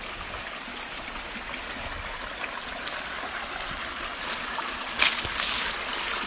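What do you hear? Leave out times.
Small river water flowing and rushing close to the microphone.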